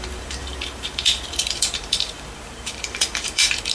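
Small plastic parts of a Transformers Legends class Tailgate figure clicking as it is handled and its leg panels are turned during transformation. There are a few scattered clicks, the sharpest near the end.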